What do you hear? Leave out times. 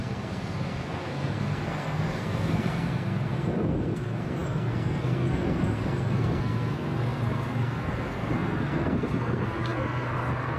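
City road traffic.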